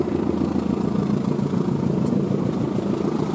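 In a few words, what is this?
diesel locomotive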